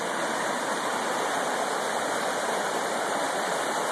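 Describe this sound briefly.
Fast water rushing and churning white through a narrow rocky channel under a bridge.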